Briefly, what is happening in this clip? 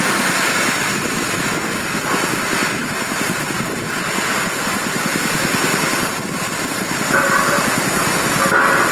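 Steady mechanical din of heavy earthmoving machinery, a crawler excavator and a drilling rig, working at a large excavation.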